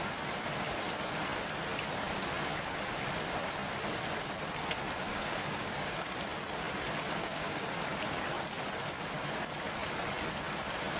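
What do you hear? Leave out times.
Steady rain falling on the surface of a pond, an even hiss of drops hitting water with no let-up.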